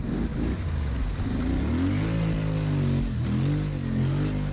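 ATV engine revving hard, its pitch climbing and dropping several times from about two seconds in, as the quad works through a deep mud hole.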